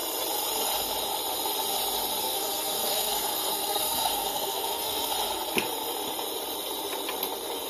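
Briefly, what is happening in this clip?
Single-phase capacitor electric motor running with no load through a series test lamp, its hum swelling and easing as the speed rises and falls. The owner puts this hunting down to the motor running free with no load.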